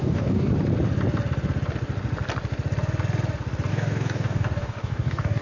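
Small motorcycle engine running at a steady low speed, an even low throb of firing pulses as the bike rolls along, with a single click about two seconds in.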